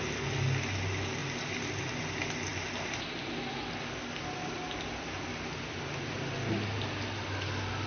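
Chicken pieces frying in oil in a kadai, a steady sizzle.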